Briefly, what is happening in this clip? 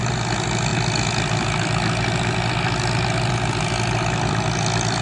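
Crawler tractor's engine running steadily as it tills a muddy rice paddy, a constant low hum that holds the same pitch and level throughout.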